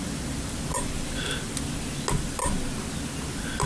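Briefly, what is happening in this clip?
Light taps of a pencil on a brass piezoelectric disc: about six faint, sharp ticks at irregular intervals, two of them in quick pairs. Each tap is a press on the disc that makes it generate a voltage.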